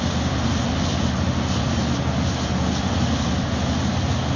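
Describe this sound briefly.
Terex RH170 mining shovel's engine and hydraulics running steadily under load as it digs and swings.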